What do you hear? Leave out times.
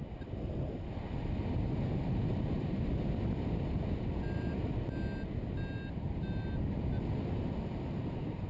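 Wind rushing hard over the microphone in accelerated paraglider flight. Over it, a variometer gives short, evenly spaced beeps in two runs.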